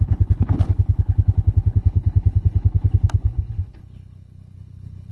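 A Honda 400 cc four-stroke quad bike engine idling with an even, rapid pulse, then switched off: a click about three seconds in, and the engine cuts out suddenly, leaving only a faint low hum.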